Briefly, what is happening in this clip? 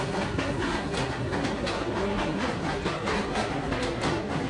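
R46 subway train accelerating out of an elevated station.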